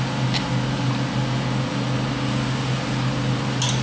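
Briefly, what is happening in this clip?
A metal fork clinking against a cooking pot as fish pieces are moved in the stew: a few sharp clicks.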